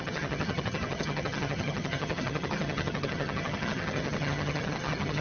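Helicopter rotor beating in a fast, steady chop as the aircraft flies. A short rising chime starts just at the end.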